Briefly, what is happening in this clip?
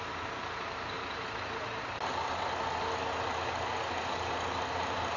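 KiHa 54 diesel railcar idling at a standstill.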